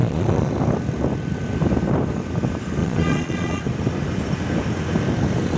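Wind buffeting the microphone on a moving motorbike, mixed with engine and road noise. A short horn toot sounds a little past halfway.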